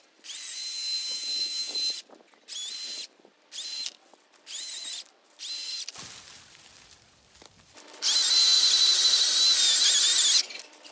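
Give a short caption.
Battery-powered chainsaw's electric motor whining in short trigger bursts, about six in a row, each spinning up to a high pitch.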